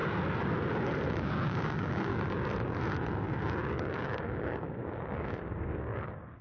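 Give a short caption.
Jet noise from a Lockheed Martin F-35A's single Pratt & Whitney F135 turbofan as the jet passes low with gear down: a loud, dense rush with crackle through it that eases off slightly.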